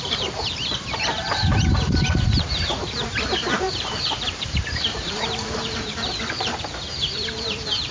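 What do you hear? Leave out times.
A flock of chickens clucking, with rapid high peeping going on throughout.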